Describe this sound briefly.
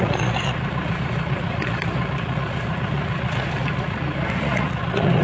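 An engine idling steadily, with a few short clicks and knocks from a hand grease gun being worked on a PTO shaft universal joint.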